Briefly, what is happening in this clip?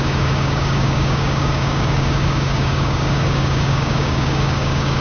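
Light helicopter's engine and rotor noise heard inside the cabin: a loud, steady drone with a strong low hum.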